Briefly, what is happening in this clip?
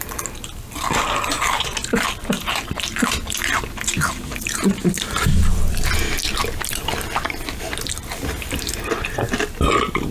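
Close-miked chewing and crunching of chocolate-covered potato chips, many small irregular crisp crackles.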